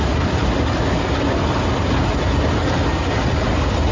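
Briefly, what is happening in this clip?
Escalator running, a steady low rumble with no distinct knocks or changes.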